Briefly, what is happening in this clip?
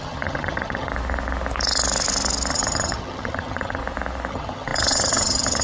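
Sleeping cat snoring: a faint, rattling breath in a slow cycle.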